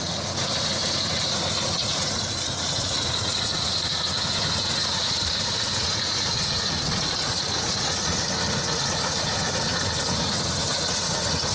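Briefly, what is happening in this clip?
Tractor engine running steadily while it pulls a tractor-mounted potato digger, with the digger's shaking elevator rattling as it sifts soil and potatoes.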